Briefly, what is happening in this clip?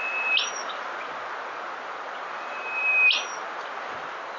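Rufous whistler calling.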